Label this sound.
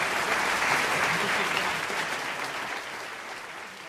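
applause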